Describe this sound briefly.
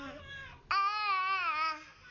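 A crying baby doll's recorded infant cry: a falling whimper early on.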